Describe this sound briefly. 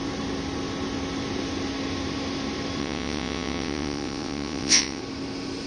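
Siemens Symbia S SPECT gamma camera's gantry drive running with a steady hum as it rotates the two detector heads around the ring.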